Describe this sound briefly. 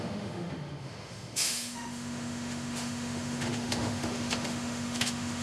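Rear-loader garbage truck (Freightliner M2 106 with a Heil DuraPack 5000 body) running with a steady hum, with knocks from trash and bins.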